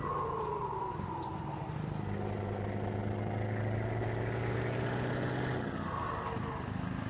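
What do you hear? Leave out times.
Scania 4-series V8 diesel truck with an open, straight-through exhaust, accelerating through the gears. The engine note climbs, drops at each upshift several times, and climbs again.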